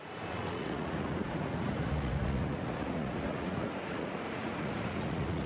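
Steady, loud din of heavy street traffic, with a brief dip just after the start.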